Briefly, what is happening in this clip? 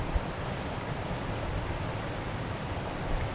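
Rocky mountain stream rushing over boulders and small cascades.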